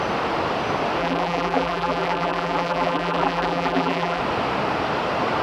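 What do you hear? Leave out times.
Steady rush of a waterfall, an even roar of falling water with no breaks.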